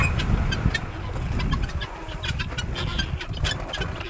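Chickens clucking, with many light scattered ticks and taps over a steady low rumble.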